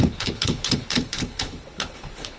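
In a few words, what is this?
curtain runners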